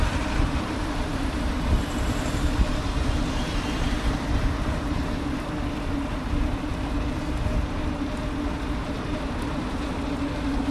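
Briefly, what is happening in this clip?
City street traffic noise with a steady hum and a low rumble.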